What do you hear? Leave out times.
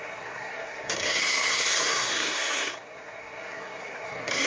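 1958 AutoStart 12-inch pedestal grinder with a 2 hp three-phase motor, running with a steady hum.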